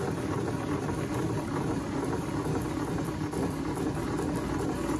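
Steady mechanical whirring and rattling of a WEN thickness planer's height-adjustment crank being turned by hand, raising the cutterhead through its bevel gears and lead screws, which are meshing freely after the repair.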